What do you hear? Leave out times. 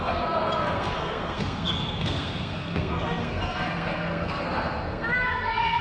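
Floorball play in a large sports hall: players' voices calling out across the court, mixed with sharp knocks of sticks and the plastic ball, all echoing in the hall.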